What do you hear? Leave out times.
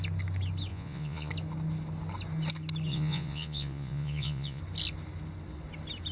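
Five-week-old chicks peeping and chirping: many short, high calls scattered throughout. Under them runs a steady low hum.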